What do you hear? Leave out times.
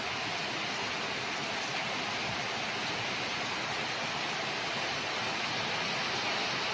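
Heavy thunderstorm downpour: a steady, even rush of rain falling on leaves and pouring off the roof edge.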